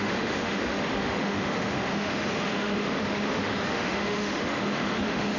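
Freight train of intermodal cars rolling past close by: a steady, loud rumble and rush of steel wheels on rail, with a faint steady hum underneath.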